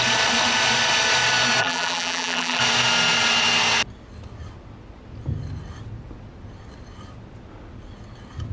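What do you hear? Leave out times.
Electric hand drill boring into steel, running in two long stretches.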